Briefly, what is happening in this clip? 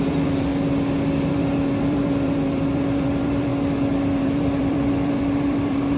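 John Deere 9500 combine harvester running steadily while cutting wheat: a constant diesel engine and machinery drone with a steady, unchanging hum.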